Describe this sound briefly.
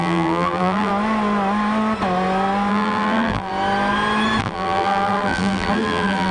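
Race car engine heard from inside the cabin, revving hard and easing off over and over.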